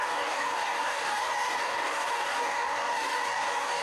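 A 4 x 36 in. bench belt sander running steadily while the end of a steel tube is held against the belt, grinding material off the tube end to shape it to fit against another tube.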